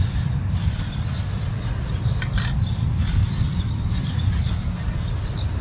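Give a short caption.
Aerosol spray paint can hissing in repeated bursts.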